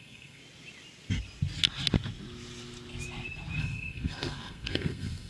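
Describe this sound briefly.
A wild turkey yelping.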